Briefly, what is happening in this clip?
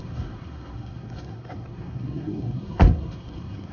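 Honda DOHC VTEC four-cylinder engine of a 1999 Accord wagon idling steadily, with several sharp knocks of the car's doors and latches.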